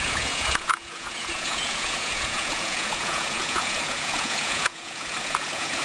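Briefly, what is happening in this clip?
Garden pond's rockery waterfall splashing and trickling steadily into the pond.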